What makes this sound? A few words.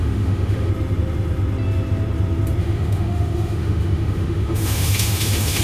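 water tap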